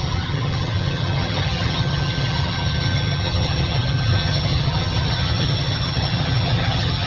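Pakistan Railways HGMU-30 diesel-electric locomotive's engine running as it pulls slowly away, with a deep, rapid, regular throb that grows stronger near the end.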